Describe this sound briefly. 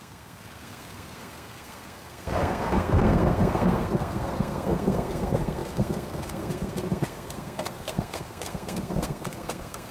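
Rain fading in.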